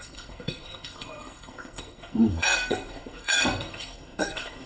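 Metal forks scraping and clinking against plates while eating: several sharp, short clinks with a brief ring, the loudest about two and a half and three and a half seconds in.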